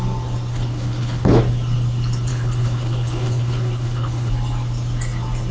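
Steady low hum with one sharp click about a second in, followed by a few faint ticks.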